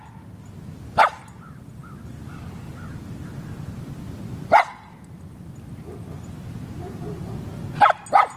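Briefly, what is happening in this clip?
Shetland sheepdog barking with single sharp barks spaced out.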